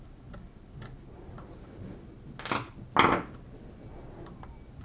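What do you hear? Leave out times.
Scattered small clicks and ticks from a Torx screwdriver turning out screws from the plastic gear assembly cover of a Gtech AirRam vacuum, with the parts handled in the hands.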